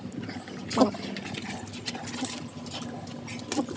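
Wet Labrador puppy giving a brief whimper about a second in, with a couple of other faint short sounds from it as it is held and handled.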